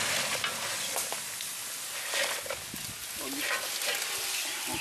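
Fried swordfish pieces sliding off a steel tray into a large iron karahi of hot spiced curry liquid: a steady sizzling hiss with scattered sharp clicks and knocks as the pieces drop in and are moved about.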